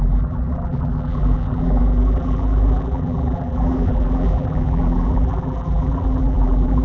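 Motorcycle engine running steadily under way, its note dipping and rising a few times with small throttle changes, over steady wind rush.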